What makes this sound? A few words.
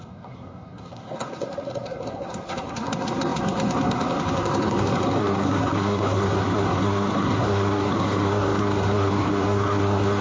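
lawn mower engine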